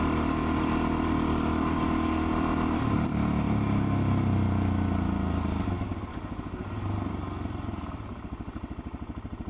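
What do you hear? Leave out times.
Suzuki DR-Z400's single-cylinder four-stroke engine running steadily at cruising revs.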